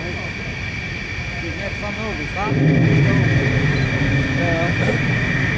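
Twin-engined Dassault Rafale Marine jet fighters running on the runway before takeoff. Their turbofans give a steady high whine, and a low rumble grows markedly louder about three seconds in.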